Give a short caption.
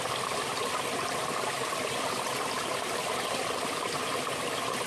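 Mountain stream flowing steadily over rocks, an even rush of water.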